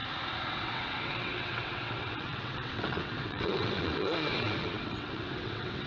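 Motorcycle engines as a line of bikes rides slowly past one after another. One passes close about three and a half seconds in, its engine note loudest and then dropping as it goes by.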